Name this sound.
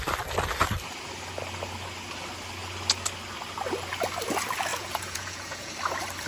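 stream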